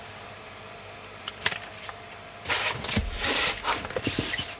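Laserdisc jackets being handled: a couple of light taps about one and a half seconds in, then about two seconds of rustling and sliding as the sleeves are shuffled.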